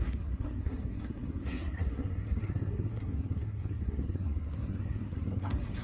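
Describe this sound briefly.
Steady low engine-like rumble running throughout.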